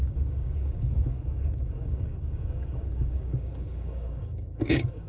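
Steady low rumble of a vehicle driving on a dirt track, heard from inside the cabin: the engine and the tyres on the gravel. A single brief sharp noise about four and a half seconds in.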